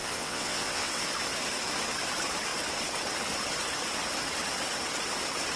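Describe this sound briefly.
Steady rush of flowing water, like a stream, with a faint steady high-pitched whine over it.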